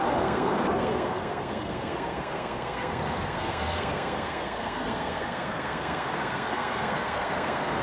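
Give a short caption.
A train passing through a station at speed.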